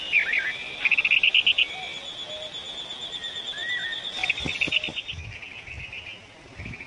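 Birds calling at a nest: a few short gliding chirps, then a loud, fast trill about half a second in, and softer rattling trills in the second half. Under the calls runs a steady high-pitched insect buzz that fades out about four and a half seconds in.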